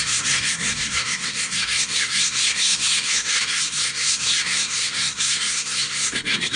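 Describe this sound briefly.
Abrasive paper rubbed by hand back and forth along a metal sword blade in quick strokes, sanding rust off and polishing the antique blade.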